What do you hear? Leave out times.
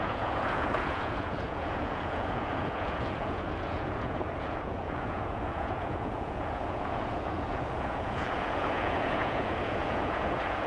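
Steady road noise of a car being driven: tyre roar, engine and wind blended into one continuous rush, swelling briefly a few times.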